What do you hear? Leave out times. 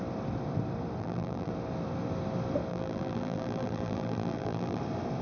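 AC-130 gunship's four turboprop engines droning steadily high overhead, with no gunfire.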